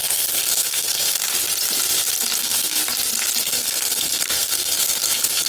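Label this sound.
frying food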